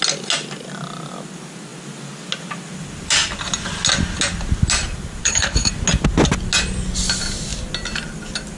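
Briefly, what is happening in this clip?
Metal clinks and knocks of a seal-installing tool being turned and shifted on a Vespa's aluminium crankcase while the crankshaft oil seal is drawn in flush.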